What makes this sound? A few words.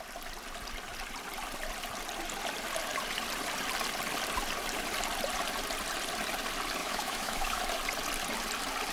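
waterfall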